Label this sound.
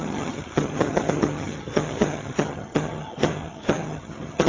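fireworks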